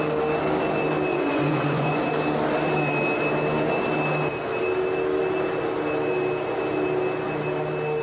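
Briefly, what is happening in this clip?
Vacuum cleaner switched on.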